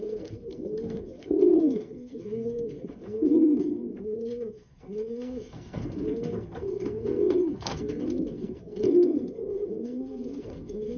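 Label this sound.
pigeon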